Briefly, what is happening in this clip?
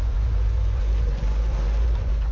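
Bobcat S100 skid-steer loader's small three-cylinder diesel engine running under working load, heard from inside the cab. Its level and pitch shift as the machine drives and works the bucket.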